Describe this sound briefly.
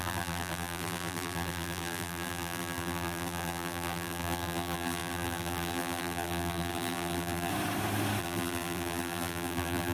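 Kubota DC60 rice combine harvester's diesel engine running steadily under load as it cuts rice, a constant even drone with a strong low hum.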